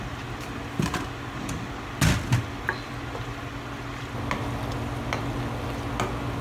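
Wooden spoon stirring ground meat and vegetables in a stainless steel skillet, knocking against the pan several times, loudest about two seconds in. A steady low hum runs underneath.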